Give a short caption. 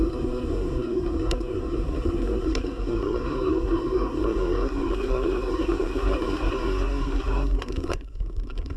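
Wind rushing over a mountain bike's action-camera microphone on a fast descent on asphalt, with the tyres humming on the road surface, the hum drifting up and down in pitch with speed.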